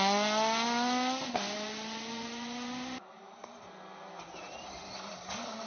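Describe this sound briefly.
Rally cars driven flat out through tight corners one after another, each engine revving high, dropping sharply under braking and climbing again through the gears as it accelerates away, with tyre squeal.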